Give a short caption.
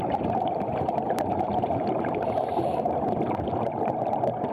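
Underwater sound through a camera housing: a steady muffled rumble of water.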